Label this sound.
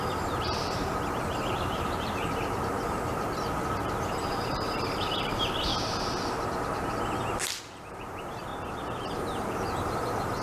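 air rifle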